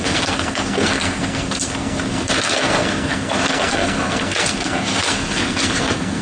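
Paper rustling and crinkling as sheets of documentation and a rolled poster are handled, in a series of short bursts, the sharpest about five seconds in, over a faint steady hum.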